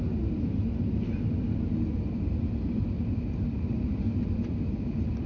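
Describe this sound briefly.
Steady low rumble of engine and airflow noise inside the cabin of an Airbus A380 on its descent.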